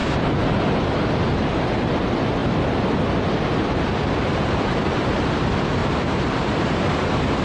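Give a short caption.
Waterfall rushing: a steady, even wash of falling water.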